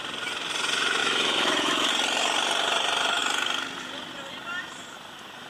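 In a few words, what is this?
go-kart engine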